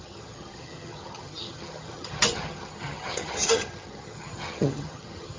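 A few light clicks and knocks of a metal sieve against a stainless steel bowl while batter is strained through it: one about halfway through, a small cluster just after, and another near the end, over a quiet background.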